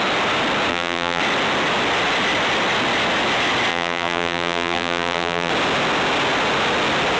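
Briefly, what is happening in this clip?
Loud, steady, hissy noise of an RC Tiger Moth model plane's motor, propeller and rushing air, as picked up by a tiny onboard camera microphone.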